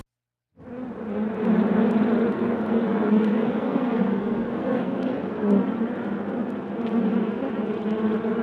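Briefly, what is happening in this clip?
A dense, steady buzz of many honeybees in flight.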